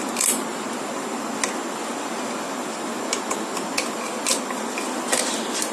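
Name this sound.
car stereo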